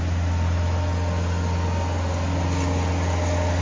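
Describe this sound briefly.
Bobcat S130 skid-steer loader's four-cylinder Kubota diesel engine running steadily as the loader is driven and works its bucket.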